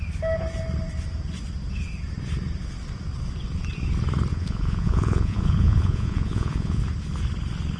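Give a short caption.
Orange-and-white cat purring steadily as its chin is scratched.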